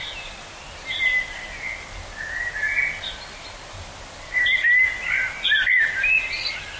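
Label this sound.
bird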